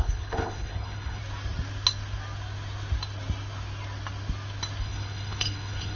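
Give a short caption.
Kitchen utensils clinking and scraping against dishes and a pan as spices and ingredients are added.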